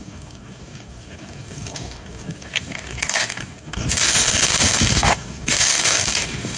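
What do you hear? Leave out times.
Pot of fish cake soup simmering.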